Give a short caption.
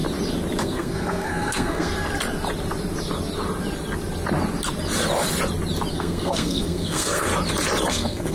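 Close-up eating sounds of curry and rice eaten by hand: wet chewing, lip smacking and squelching of the food, in a few short bursts. Faint bird calls in the background.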